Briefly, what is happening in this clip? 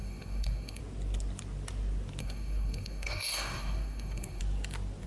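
Small clicks and taps of metal tweezers against a Samsung Galaxy Tab 3's circuit board and flex-cable connectors as they are pried up.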